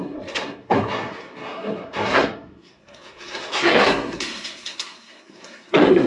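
Steel trunk lid of a 1972 Chevy Nova clunking and scraping against the car body as it is handled and fitted over the trunk opening. A sharp clunk at the start, several more knocks and rubs, and another loud clatter near the end.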